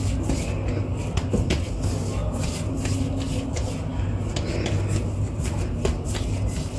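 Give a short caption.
Hands kneading and patting a soft yeast dough ball against a countertop: a quiet, irregular run of short pats and slaps.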